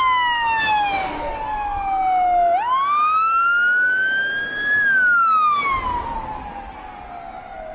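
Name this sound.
siren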